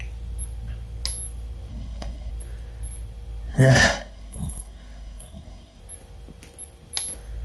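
A man's breathy, sighed "yeah" about three and a half seconds in, amid near-quiet, with a few faint clicks from the handheld infrared thermometer being worked, its button pressed again and again.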